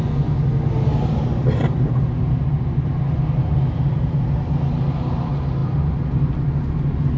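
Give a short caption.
Car driving along a city road, heard from inside the cabin: a steady low engine and road drone.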